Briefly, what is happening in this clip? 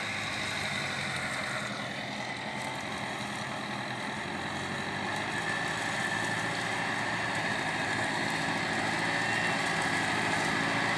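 Tractor engine working under load, driving a heavy-duty super seeder whose rotor tills the soil as it goes. The steady running grows louder as the tractor comes closer.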